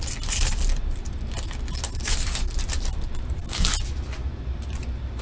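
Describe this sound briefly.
Foil wrapper of a Pokémon booster pack crinkling and being torn open in a series of short rips.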